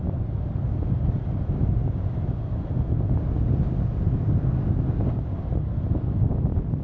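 Wind buffeting the microphone of a moving camera: a steady low rush with no clear engine note or other distinct sound above it.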